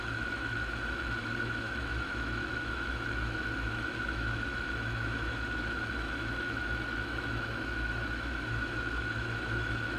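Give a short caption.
Paramotor engine and propeller running steadily in flight: an unchanging drone with a constant high whine.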